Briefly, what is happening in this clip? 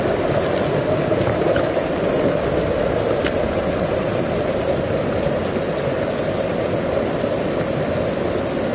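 Shallow mountain stream running over rocks, a steady rush of water through small riffles, with a few faint clicks here and there.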